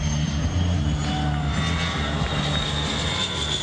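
Fairchild Republic A-10 Warthog's twin General Electric TF34 turbofan engines as the jet passes overhead: a high whine over a low rumble, the whine slowly falling in pitch in the last couple of seconds as the jet goes by.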